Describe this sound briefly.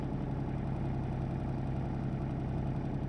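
Takeuchi mini excavator's diesel engine running steadily at a low idle, close by.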